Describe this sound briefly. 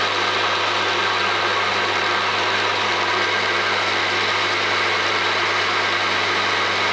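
Motor-driven demonstration rig running steadily, its steel shaft spinning in pillow-block bearings: an even mechanical hum with a steady low tone underneath and no change in speed.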